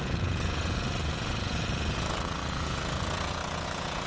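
Small gas-powered water pump engine running loud and steady, drawing river water up to feed a gold-mining sluice. The pump has just been repaired after rocks were sucked into it.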